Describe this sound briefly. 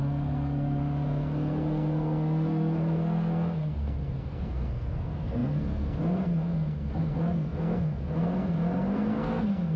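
Volvo 242 rally car engine, heard from inside the cabin, revving up and falling back again and again through the gears and corners on a snow stage.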